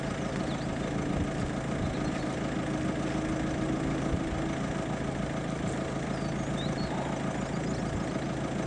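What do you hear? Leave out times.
Steady engine hum at idle.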